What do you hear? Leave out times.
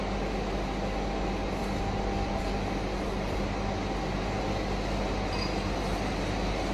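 Steady low hum with an even hiss of background room noise, unchanging throughout.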